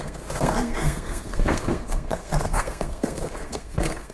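A cardboard box and its packaging being handled: irregular knocks and rustling, with one loud thump about four seconds in.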